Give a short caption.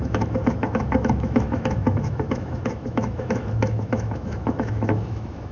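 Hand screwdriver driving a small screw into a plastic switch-box cover.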